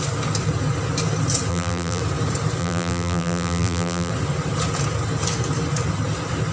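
Water at a rolling boil in a wide pan on a gas stove, over a steady low rumble, with a few light ticks and pops scattered through.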